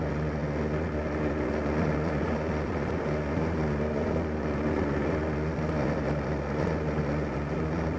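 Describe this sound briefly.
A 1946 Piper J-3 Cub's air-cooled flat-four engine and propeller running steadily in cruise flight, heard from the cockpit.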